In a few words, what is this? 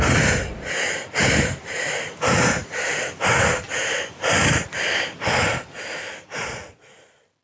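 breathing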